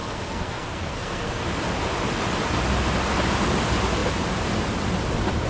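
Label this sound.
ocean waves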